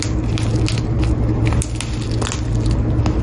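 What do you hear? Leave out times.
Thin clear plastic pouch of loose-leaf tea crinkling and crackling as fingers handle and turn it, in irregular sharp crackles over a low steady hum.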